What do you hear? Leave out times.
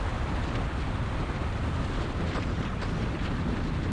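Car driving, with steady road and wind noise heavy in the low end and wind buffeting the microphone.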